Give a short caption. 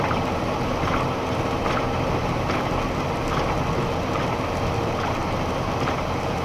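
Steady engine and road noise inside a box truck's cab cruising at about 60 mph, with faint ticks scattered through it.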